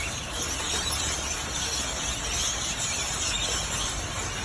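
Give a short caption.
Rainbow lorikeets screeching and chattering continuously in the treetops over a steady hiss of rain.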